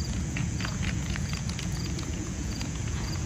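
Outdoor field ambience: an insect chirping at a steady rate, a little under two short high chirps a second, over a low rumble. A scatter of faint clicks comes between about a half and two and a half seconds in.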